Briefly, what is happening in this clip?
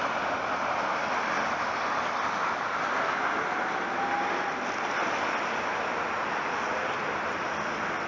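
Steady city traffic noise, a continuous hiss and rumble of cars passing on wet streets.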